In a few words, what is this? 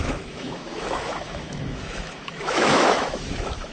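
water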